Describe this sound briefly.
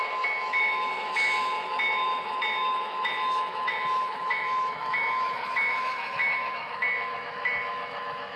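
Sound-equipped model diesel locomotives (Great Northern F-units) running.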